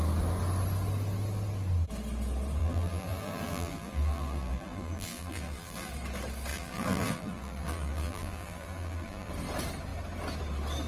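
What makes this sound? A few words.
garbage truck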